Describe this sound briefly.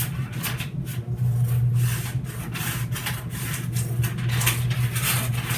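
Scissors cutting freezer paper off the roll: a long run of quick snips and scraping paper rustle, over a steady low hum.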